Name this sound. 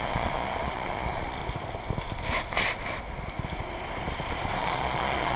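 wind noise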